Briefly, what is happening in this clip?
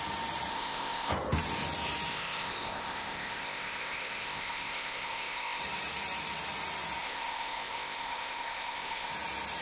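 Carpet-cleaning extraction wand spraying rinse and sucking it back up as it is pulled across the carpet.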